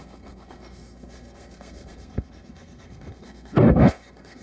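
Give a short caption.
Pencil shading on drawing paper on an easel: faint, quick scratchy strokes as the graphite is pressed harder to darken one face of a cube.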